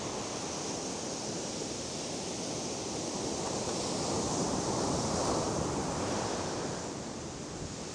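Sea surf, waves breaking and washing up a sandy beach: a steady rushing noise that swells about three and a half seconds in and eases off near the end.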